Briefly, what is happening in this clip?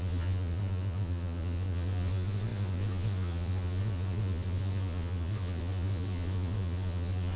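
A loud, steady low machine hum, unchanging throughout.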